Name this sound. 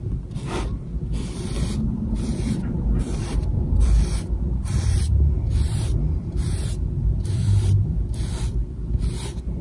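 paintbrush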